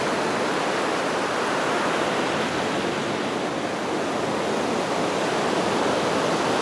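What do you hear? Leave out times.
Small ocean waves breaking and washing up a sandy beach: a continuous rushing surf that swells and eases gently.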